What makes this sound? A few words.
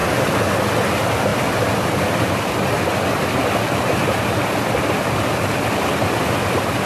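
stream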